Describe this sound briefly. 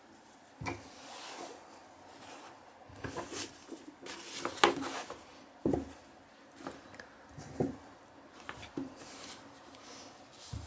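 Hands handling a fabric tote bag: cloth rustling with scattered soft knocks and taps as a paperback book is slid into the bag and the bag is folded.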